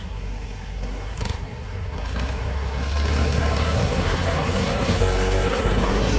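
Diesel engines of a farm tractor and a hydraulic excavator running. About two and a half seconds in, an engine revs up and works harder for a few seconds, then drops back suddenly to a steady idle near the end.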